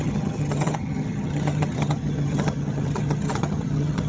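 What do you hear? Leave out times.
Several vintage motorcycle engines running together, idling and revving.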